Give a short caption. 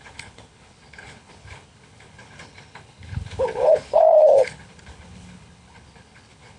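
Spotted dove cooing.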